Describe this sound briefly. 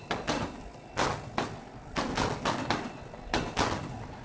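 Aerial firework shells bursting overhead, a dozen or so sharp bangs in irregular succession, some in quick runs of three or four.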